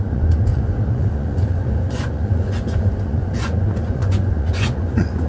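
Passenger train heard from inside the coach as it rolls slowly along a station platform on arrival: a steady low rumble, with scattered sharp clicks now and then.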